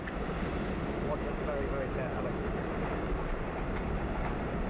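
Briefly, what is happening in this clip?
Typhoon-force wind blowing in strong gusts, buffeting the microphone, with driving rain.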